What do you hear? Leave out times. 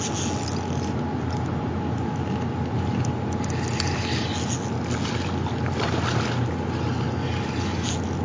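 Steady rush of flowing river water around a kayak.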